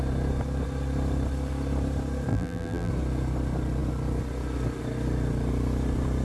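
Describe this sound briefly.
Hisun Tactic 550 ATV's single-cylinder four-stroke engine pulling the quad along a gravel track, its CVT fitted with heavier 21 g variator rollers.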